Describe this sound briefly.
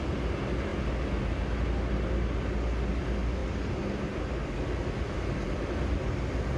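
Steady low rumble of a car driving at highway speed, heard from inside the cabin: tyre and road noise with the engine underneath.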